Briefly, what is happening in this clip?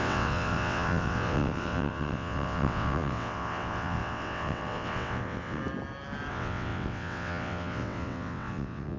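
Radio-controlled model airplane's OS Max 120 glow engine running at high throttle with a propeller buzz, as the plane makes low, fast passes.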